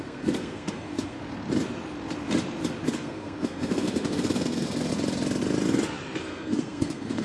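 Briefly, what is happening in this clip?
An engine running.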